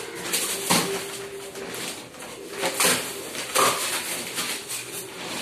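Unpacking knocks and cardboard rustling as a Precise Elegant carrom board is slid out of its cardboard box on the floor: three sharp knocks, about a second in, at three seconds and just under four seconds.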